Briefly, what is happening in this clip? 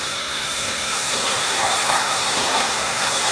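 Quadro Ytron Y Jet rotor/stator tank mixer running in a clear tank of water: churning, rushing water that grows louder as the jet lifts settled solids off the bottom.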